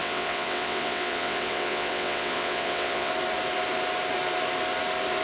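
Fryer VB-100 CNC vertical machining center running with its spindle turning: a steady airy whir with a constant mid-pitched whine and a faint high whine.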